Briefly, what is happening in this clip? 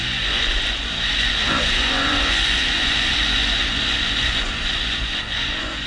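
KTM motocross bike engine under hard riding, its pitch revving up and dropping back again and again as the rider accelerates and eases off.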